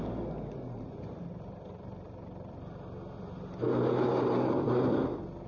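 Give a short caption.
Tracked combine harvester's diesel engine running steadily.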